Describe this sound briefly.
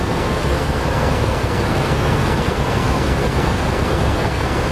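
Steady rumbling, rushing noise of a moving vehicle, with a faint steady high tone running through it.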